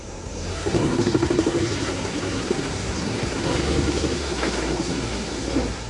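A cordless drill runs steadily for about five seconds while working into the windshield's mounting block, then stops. A sharp click follows near the end.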